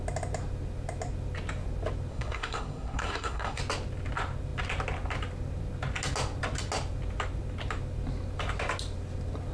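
Computer keyboard being typed on: irregular clusters of short clicks, busiest in the middle and near the end, over a steady low electrical hum.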